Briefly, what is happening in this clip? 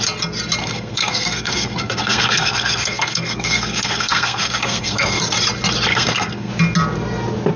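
Wire whisk beating milk and cream in a stainless steel saucepan to work in cinnamon, a rapid, continuous scratchy rattle of the wires against the pan.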